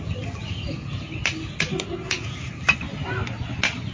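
A series of sharp, dry clicks, six of them at irregular intervals starting about a second in.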